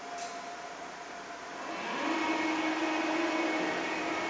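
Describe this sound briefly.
Ford-class carrier weapons elevator running.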